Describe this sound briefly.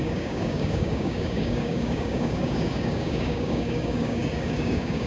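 Manifest freight train rolling past: a steady heavy rumble of wheels on the rails with clickety-clack from the freight cars.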